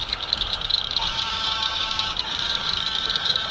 Bleaters and Clickers, Huntsville, TX, USA - Lakeside Frogs
Some of the amazing sounds we heard while hiking the Lone Star Trail through Sam Houston National Forest. It turned out to be a pretty challenging day for my gear with some pretty fierce wind penetrating my D50's Rycote windscreen and muddling up my recording a bit.
I was crouching in a bog-like area near the lake, listening to distant toads, when some much closer frogs and toads erupted with mass calls. The air traffic is pretty constant in this area but otherwise, I found the virtual silence I was looking for that day; a brief reprieve from the sometimes oppressive sounds of living in inner city Houston.
Recorded with a Sony PCM D50 and inadequate wind protection!